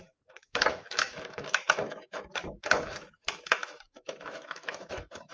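Scissors cutting through a thin clear plastic egg carton, separating the lid from the base. A quick, irregular run of crisp snips and plastic crackles starts about a second in.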